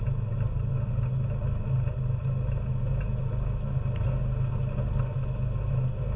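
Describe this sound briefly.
ATV engine running steadily as the machine drives along, a constant low hum with no revving.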